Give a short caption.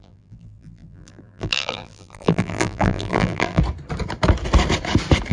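Knocks, clicks and clatter of hard plastic and metal parts being handled at the base of a dishwasher while it is opened up to reach the drain pump. A few single clicks come first.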